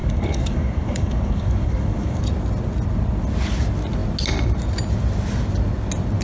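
Small clicks and light metallic taps as the parts of a small-engine carburetor are handled and fitted together, with one sharper click about four seconds in.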